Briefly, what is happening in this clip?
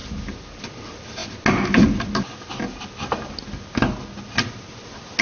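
Small sharp plastic clicks and ticks as a white multi-pin wire-to-board connector is squeezed at its latch and worked out of its socket on a TV power-supply board, with pliers and a thin metal tool knocking against it. There are a handful of clicks.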